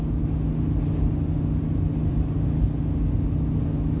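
Steady engine drone and road rumble heard from inside the cabin of a car cruising along at an even speed.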